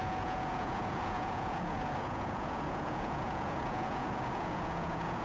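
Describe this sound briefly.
Steady road and engine noise inside a car cruising at speed on a dual carriageway: tyre and wind noise with a low engine drone.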